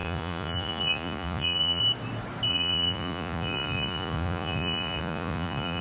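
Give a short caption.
Induction heating furnace line running.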